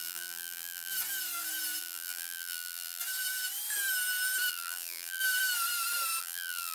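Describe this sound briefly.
Handheld angle grinder running at full speed and grinding steel on a truck frame cross member, taking fastener heads down flat.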